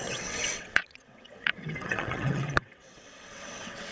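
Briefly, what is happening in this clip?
Underwater sound picked up by a diver's camera.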